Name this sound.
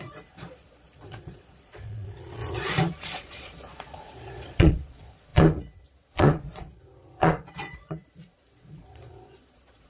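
insects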